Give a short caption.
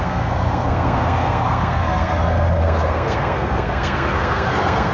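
Steady outdoor traffic rumble and background noise, with a few faint clicks from handling near the car.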